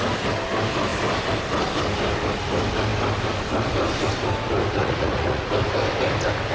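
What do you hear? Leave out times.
Narrow-gauge passenger train cars rolling along the track, the wheels making a steady clatter over a low rumble.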